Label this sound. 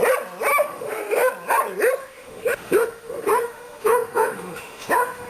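dog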